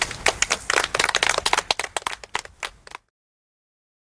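A small group clapping, irregular and dense at first, then thinning out, cut off suddenly a little over three seconds in.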